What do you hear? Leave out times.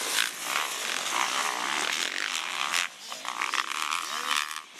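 Several motocross dirt bike engines revving, rising and falling in pitch again and again as the riders open and close the throttle around the track.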